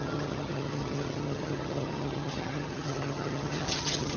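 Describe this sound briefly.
Hands assembling a sub on a counter: a few knocks and clinks of handling a metal bowl and utensils.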